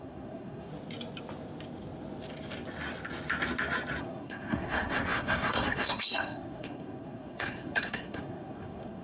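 Knife and fork scraping against a plate as a steak is cut open, in two stretches of scraping about two and a half and four and a half seconds in, with several sharp clinks of metal on the plate.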